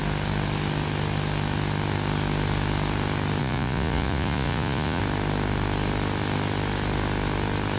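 Steady low hum made of several even tones, with a constant hiss over it and no change or events.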